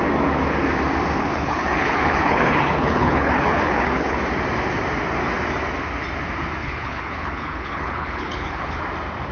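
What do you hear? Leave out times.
Rail vehicle running close by.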